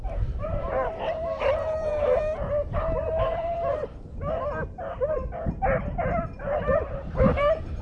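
A pack of rabbit hounds baying without a break as they run a rabbit's trail: many voices overlapping in short chop barks, with a few long drawn-out howls about one and a half and two and a half seconds in.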